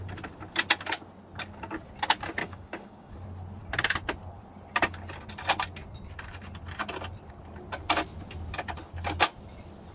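Steel front suspension control arms being fitted into the brackets of a tubular steel kit-car frame: irregular metallic clanks and clicks, a few sharper knocks among them, over a low steady hum.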